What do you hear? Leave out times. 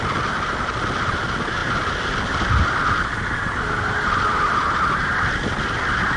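Airflow buffeting the camera microphone in paragliding flight: a steady rushing wind noise.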